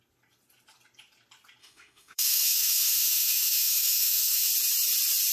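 Chefman electric pressure cooker venting steam through its pressure-release valve after cooking: a loud, steady hiss that starts suddenly about two and a half seconds in.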